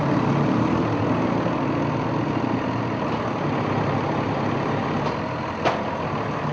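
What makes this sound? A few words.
tractor engine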